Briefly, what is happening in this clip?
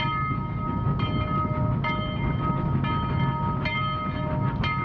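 A train running along its track.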